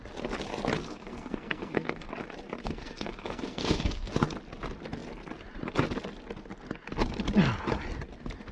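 Scott Spark RC mountain bike riding down a rough trail: tyres crunching over gravel and rock, with a dense stream of irregular rattles and knocks from the bike over the bumps.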